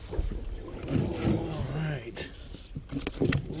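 Fishing gear being handled in a small boat: a few sharp knocks, the loudest a close pair about three seconds in, over a low rumble of handling noise on the camera. A voice is heard briefly in the middle.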